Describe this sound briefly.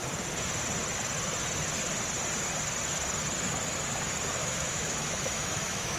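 Insects shrilling steadily in the forest: one continuous high-pitched drone.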